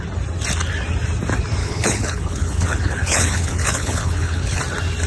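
Footsteps on a lawn covered with dry fallen leaves, several soft crunching steps about a second apart, over a low steady rumble.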